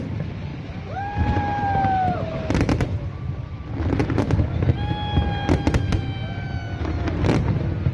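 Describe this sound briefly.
Aerial fireworks shells bursting in quick succession over a continuous low rumble, with people's voices calling out now and then above the bangs.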